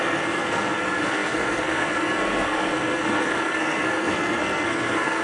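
Vertical milling machine running with an end mill cutting along the edge of a metal plate: a steady, unbroken machining whine with a few constant tones.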